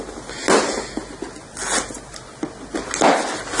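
A cardboard box being torn open by hand without scissors: faint tearing and rustling, with two sharp cracks, one under a second in and another about three seconds in.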